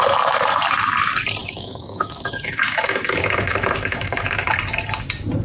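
Lemon ginger turmeric tea pouring through a metal mesh strainer into a glass, splashing, with the stream thinning to a trickle toward the end.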